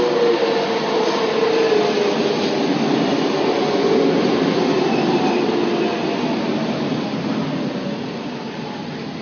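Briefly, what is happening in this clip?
Kintetsu 6620 series electric train approaching and passing close by.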